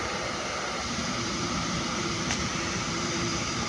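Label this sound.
room noise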